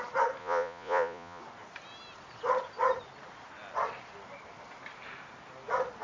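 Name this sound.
dog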